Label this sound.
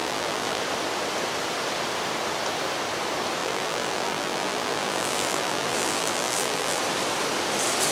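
crossbow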